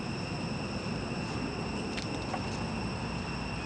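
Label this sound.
insects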